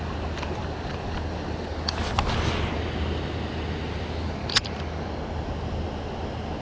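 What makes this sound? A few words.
fishing rod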